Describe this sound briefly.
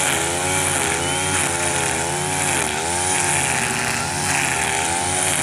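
Backpack two-stroke brush cutter running with nylon trimmer line and cutting grass.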